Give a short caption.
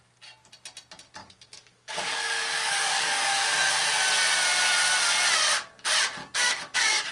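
Cordless drill driving screws into a wooden boom to fix antenna elements in place.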